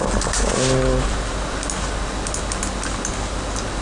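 Computer keyboard and mouse: a few keystrokes and clicks, the loudest a sharp click about half a second in, with a low electrical hum underneath.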